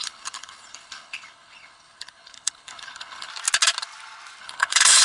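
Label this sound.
cordless drill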